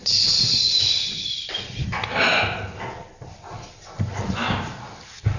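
Hyacinth macaw making vocal sounds while it play-wrestles with a hand: a long high-pitched call that falls slightly, then several shorter bursts, with a few soft knocks.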